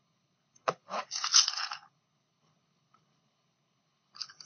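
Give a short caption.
Cat pawing at a plastic fishbowl treat feeder, the food pieces inside rattling and clicking against the plastic.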